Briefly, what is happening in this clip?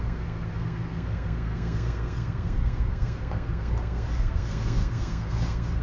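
Paint roller rolling exterior paint onto grooved T1-11 plywood siding: a rasping rub in repeated strokes.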